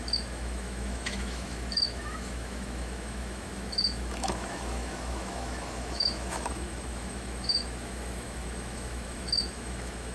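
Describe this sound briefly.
A cricket chirping.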